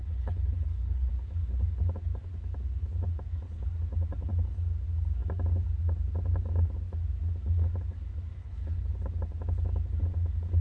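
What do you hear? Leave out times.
Motorboat under way: a steady, heavy low rumble of wind buffeting the microphone on the bow, with the boat's running noise beneath it.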